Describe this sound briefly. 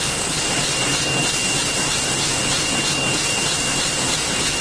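Century-Tech CT-9914 left-handed servo wicketer running at speed, its rotating arms sweeping plastic bags onto the wicket stack. A steady machine noise with a fast, even beat, over a steady high whine.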